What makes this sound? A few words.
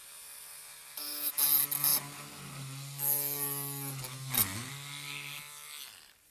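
rotary tool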